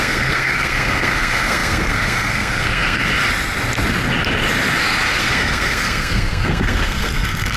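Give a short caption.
Inflatable boat with an outboard motor running fast through rough sea in strong wind: a steady rush of wind and water with the motor's low drone faint underneath.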